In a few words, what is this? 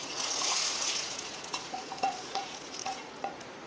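sizzling oil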